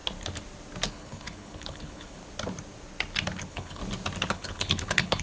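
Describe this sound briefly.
Typing on a computer keyboard.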